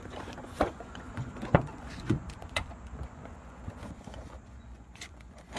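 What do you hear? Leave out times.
Clothes and boxed items being handled and loaded into a car.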